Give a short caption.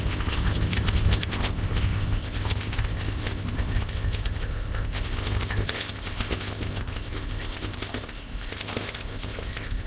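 Wind buffeting the bike-mounted camera's microphone as a steady low rumble, with the electric mountain bike clattering and knocking over rocks and ruts in quick, irregular hits.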